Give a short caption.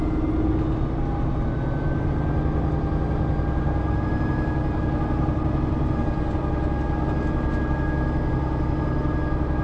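Peterbilt 389 truck's diesel engine heard from inside the cab while rolling slowly.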